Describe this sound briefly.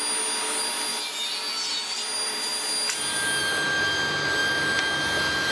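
Laguna Fusion 3 hybrid table saw ripping thick wooden boards, the blade cutting steadily through the wood with a steady high whine.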